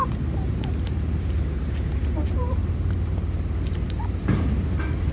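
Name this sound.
chicken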